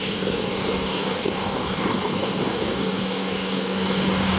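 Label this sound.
skid-steer loader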